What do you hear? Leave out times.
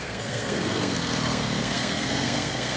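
A farm tractor's diesel engine runs steadily while its front blade pushes crushed stone, and the gravel crunches and rattles.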